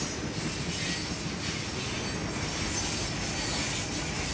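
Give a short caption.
Freight train of tank cars and boxcars rolling past close by: a steady rumble and rattle of steel wheels on the rails, with scattered sharper clicks.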